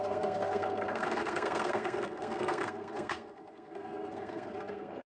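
Benchtop drill press running steadily, its bit drilling into a grey plastic part. About three seconds in there is a sharp click and the sound drops lower, then it cuts off abruptly near the end.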